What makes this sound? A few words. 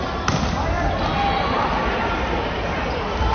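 volleyball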